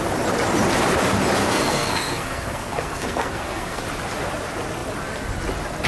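Small sea waves washing in and splashing around a wooden pier. One wave swells loudest between about a half and two seconds in, then the water settles to a steadier wash.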